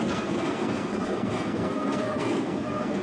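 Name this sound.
freight train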